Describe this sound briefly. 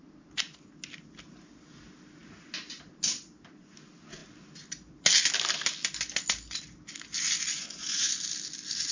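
Tiny beads pouring out of small plastic cups onto slime in two long runs of rattling and pattering.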